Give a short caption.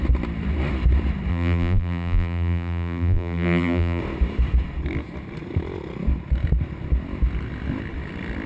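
Motocross dirt bike engine heard from the rider's helmet camera, revving up and dropping back over and over as the rider works the throttle around the track.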